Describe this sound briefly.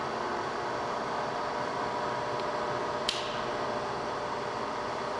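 Bridgeport Series 1 vertical milling machine with its 2 HP variable-speed head running, the spindle turning with a steady mechanical whine made of several held tones.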